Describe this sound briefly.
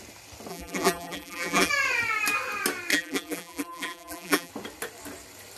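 Metal spoon clicking and scraping against a small nonstick frying pan as chopped cashews are stirred in ghee.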